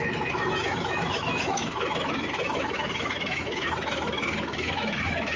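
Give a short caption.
Farm tractor's diesel engine running steadily while the tractor drives along a dirt track, heard close up from the driver's seat.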